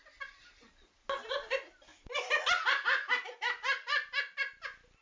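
Laughter in a rapid 'ha-ha-ha' run, about five bursts a second. It grows loud about one and a half seconds in and fades out near the end.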